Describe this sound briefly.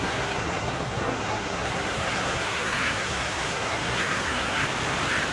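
Steady rushing wind and road noise from a car driving at speed.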